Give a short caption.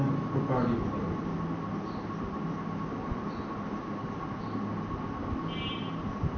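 A marker writing on a whiteboard, with a few faint strokes and squeaks, over a steady droning background noise that carries a constant high whine.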